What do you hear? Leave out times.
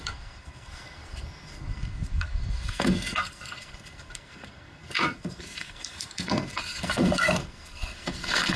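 Irregular light knocks, clicks and clinks of hand tools and a Homelite Super 2 chainsaw's recoil starter housing being handled during reassembly.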